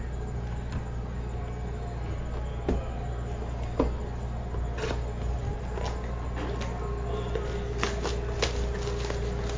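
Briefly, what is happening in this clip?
Small clicks and rustles of a cardboard blaster box and foil card packs being handled and opened.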